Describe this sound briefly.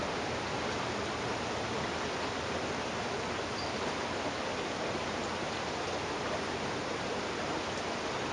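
Water splashing and streaming off the paddles of a turning, moss-covered wooden water wheel: a steady, even rush.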